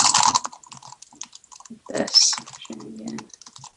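Typing on a computer keyboard: a quick flurry of key clicks at the start, then lighter, scattered keystrokes as a line of code is entered.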